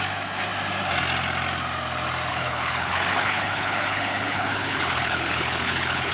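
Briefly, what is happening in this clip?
Swaraj 744 FE tractor's three-cylinder diesel engine running steadily under load as the bogged-down tractor churns its rear wheels through deep mud.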